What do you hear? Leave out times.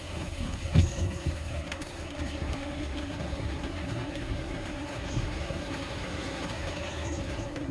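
Model New Haven Alco PA diesel locomotives running in on a model railroad layout: a steady electric hum with a faint rolling hiss and light ticks.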